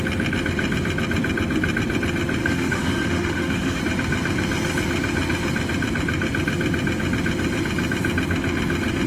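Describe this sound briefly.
Two-wheel walking tractor's single-cylinder diesel engine idling steadily while standing with its loaded trailer.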